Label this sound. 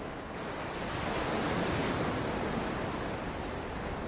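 surf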